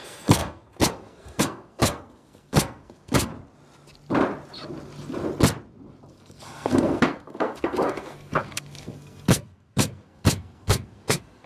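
Pneumatic roofing nailer firing nail after nail through the edge of galvanized steel valley metal into the roof deck. More than a dozen sharp shots come at uneven spacing, often about half a second apart.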